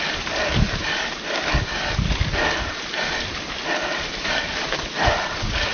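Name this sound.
mountain bike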